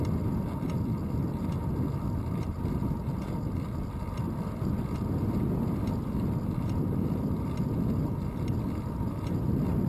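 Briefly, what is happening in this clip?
Wind buffeting the microphone of a handlebar-mounted GoPro Hero 2 on a moving bicycle: a loud, low, steady rushing noise that swells and eases.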